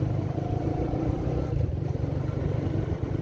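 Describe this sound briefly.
Motorcycle engine running at low speed through the ride, easing off and picking up again several times. Four short, high-pitched horn toots cut through it.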